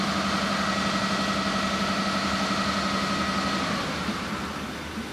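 SNCF BB 9200 electric locomotive giving a steady hum as it moves slowly, over a general station rumble. The hum stops about three and a half seconds in.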